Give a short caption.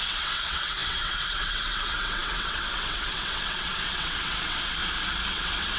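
Racing kart's engine running hard, its pitch rising and falling gently as the kart laps, heard from a helmet-mounted camera.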